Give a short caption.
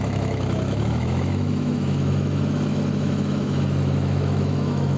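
Mahindra 265 DI tractor's three-cylinder diesel engine running steadily under load while pulling a nine-tine spring cultivator.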